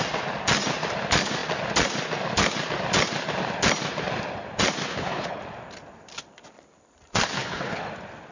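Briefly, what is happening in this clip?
Competition gunfire, starting with a shotgun.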